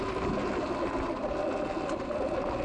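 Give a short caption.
Sur Ron electric dirt bike rolling slowly over a dirt and gravel trail: tyres crunching on the loose surface, with a faint steady whine from the drive.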